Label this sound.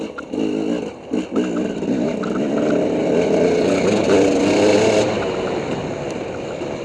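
dirt bike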